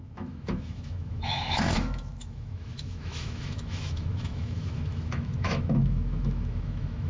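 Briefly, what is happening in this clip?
Pneumatic air hammer (air chisel) hammering at rust-seized exhaust bolts. First come a few sharp single knocks.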